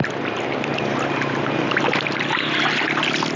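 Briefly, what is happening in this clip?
Sea water sloshing and splashing around a camera moved through shallow water, partly submerged, full of small crackling clicks.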